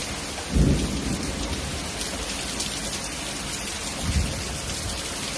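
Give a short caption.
Heavy typhoon rain pouring steadily.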